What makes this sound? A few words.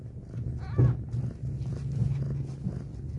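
kitten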